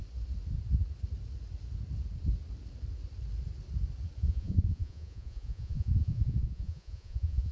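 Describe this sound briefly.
Wind buffeting the microphone.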